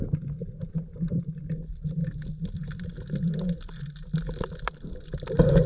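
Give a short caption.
Muffled water sloshing and gurgling picked up underwater by a swimmer's action camera, heavy in the low end with uneven surges.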